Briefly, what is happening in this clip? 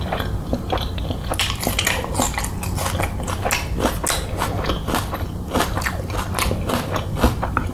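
A man chewing mouthfuls of roti soaked in chicken curry, with frequent sharp, wet mouth clicks and smacks.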